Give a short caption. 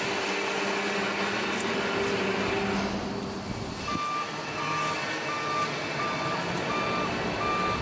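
Freightliner M2 water truck's Cummins ISC diesel running.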